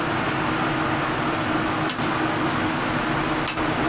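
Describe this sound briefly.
Steady noise of a kitchen gas wok burner on high flame.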